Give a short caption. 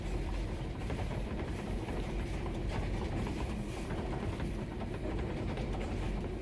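ZCU-20 diesel-electric locomotive running along the line at speed.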